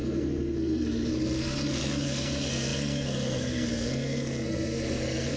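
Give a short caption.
Modified Nissan GT-R R35's twin-turbo V6 running loud at the exhaust, blipped and held at raised revs with its pitch shifting a few times.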